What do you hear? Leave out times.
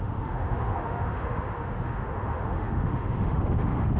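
Wind buffeting a handlebar-mounted camera's microphone on a moving bicycle, a steady low rumble.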